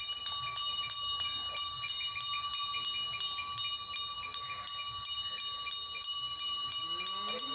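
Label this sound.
bell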